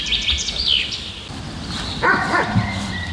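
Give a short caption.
Sheep bleating at intervals.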